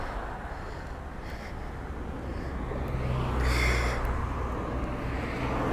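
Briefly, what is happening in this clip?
Road traffic passing.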